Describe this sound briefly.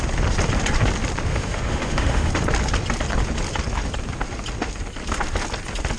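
Mountain bike riding fast down a rocky dirt singletrack: tyres rolling and crunching over stones and roots, with frequent sharp rattles and clacks from the bike over a steady low rumble.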